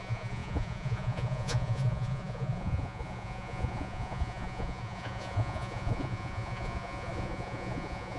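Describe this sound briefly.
Fishing boat's engine running steadily with a low hum, and a few brief knocks from work on deck.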